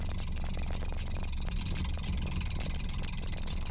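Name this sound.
aircraft engine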